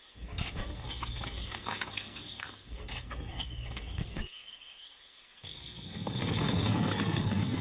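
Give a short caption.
Scraping and handling noise as wet concrete is tipped out of a miniature mixer's drum into a toy wheelbarrow and poured, in short stretches that start and stop abruptly, with faint bird chirps.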